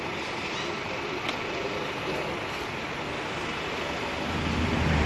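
Outdoor street background noise: a steady wash of traffic sound, with a low rumble growing louder near the end.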